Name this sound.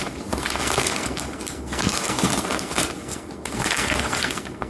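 plastic wrapping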